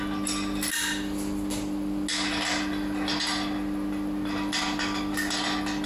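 Light metallic clicks and clinks, about ten of them at irregular intervals, as a small nut is fitted and turned by hand on the threaded steel spindle on top of a cable dispenser.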